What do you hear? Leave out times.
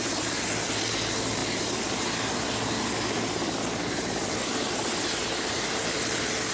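Mil Mi-8-family transport helicopter hovering and descending to land. Its rotor and turbine noise is loud and steady, with a constant low hum underneath.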